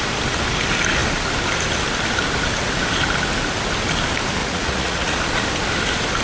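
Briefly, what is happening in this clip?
Wind buffeting the microphone over small waves lapping against a rocky lake shore, a steady rough rush with a few faint ticks.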